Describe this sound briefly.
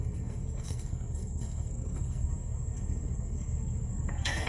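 Outdoor woodland ambience: a steady low rumble under a faint, steady high insect drone.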